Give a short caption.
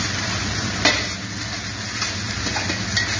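Chicken bones, vegetables and tomato puree sizzling in a hot steel stockpot while a metal spatula stirs and scrapes the bottom.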